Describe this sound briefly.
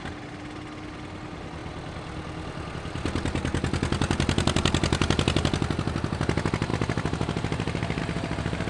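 Vintage diesel tractors driving past one after another.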